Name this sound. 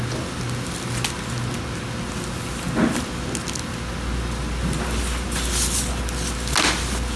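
book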